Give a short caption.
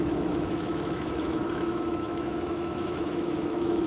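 Electric motor of a Luxaflex MagnaTrack external roller sunscreen running as the screen rolls up: a steady, even hum with a faint higher whine above it.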